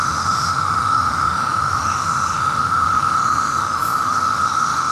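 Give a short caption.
Chorus of 17-year periodical cicadas: a loud, steady, unbroken drone.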